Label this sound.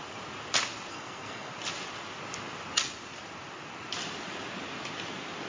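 impacts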